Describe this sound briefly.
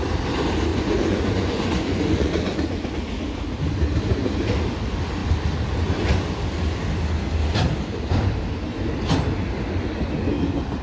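Freight train of autorack cars rolling past: a steady rumble of steel wheels on rail with clickety-clack over the rail joints.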